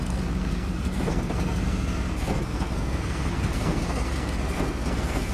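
Old gasoline-engined tow truck running, a steady low engine rumble.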